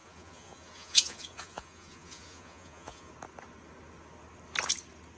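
A snapping turtle biting into a strip of raw meat held in metal tongs: wet, squishy bites with a few sharp clicks, the loudest about a second in and a quick cluster about four and a half seconds in.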